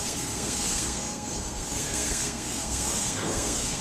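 Whiteboard eraser wiping marker writing off a whiteboard: a soft rubbing hiss that swells and fades with repeated back-and-forth strokes.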